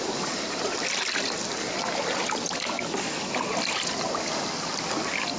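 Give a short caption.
Kayak paddle strokes on calm water: irregular splashes and dripping as the blades dip in and lift out, with water trickling off them.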